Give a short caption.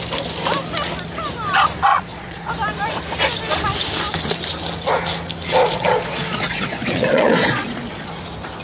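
Several dogs playing together, with short barks and yips scattered through.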